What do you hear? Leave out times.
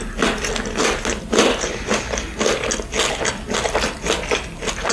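Eating sounds from pizza topped with waffle fries, melted cheese and bacon.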